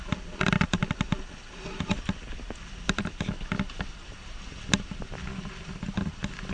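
Swan-shaped pedal boat being pedalled, with many rapid, irregular knocks and clatters from the boat over a steady low rumble.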